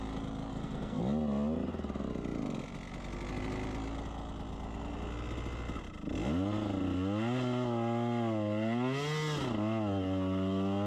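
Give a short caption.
Two-stroke enduro dirt bike engine under way on a trail, revving up and down again and again as the throttle is opened and shut, with a few short sharp knocks near the highest revs.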